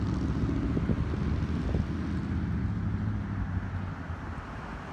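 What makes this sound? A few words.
engine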